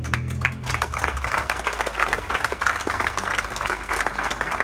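A small crowd applauding, the clapping starting suddenly and filling in within the first second, then running on as a dense, steady patter of hand claps.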